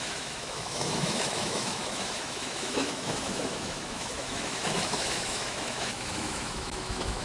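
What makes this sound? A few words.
sea waves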